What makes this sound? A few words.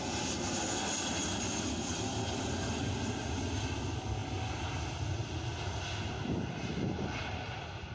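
jet airliner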